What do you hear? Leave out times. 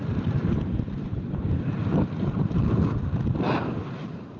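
Rushing wind noise and rattling on the onboard camera microphone of a high-altitude balloon payload.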